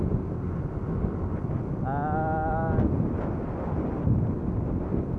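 Wind rushing over the camera microphone on a Bajaj CT100 motorcycle under way, a steady dense rumble with the small single-cylinder engine and road noise buried beneath it.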